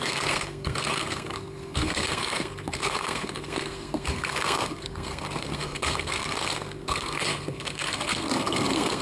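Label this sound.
parchment paper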